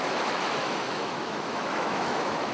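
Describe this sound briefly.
Sea waves breaking on a sandy beach.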